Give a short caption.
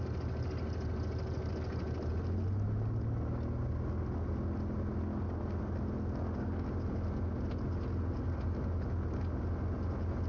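Cessna R172K Hawk XP's six-cylinder Continental IO-360 engine and propeller, heard from the cockpit.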